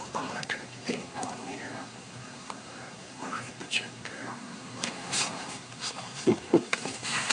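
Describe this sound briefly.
Soft whispering.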